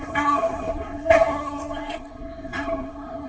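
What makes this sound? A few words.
temple bell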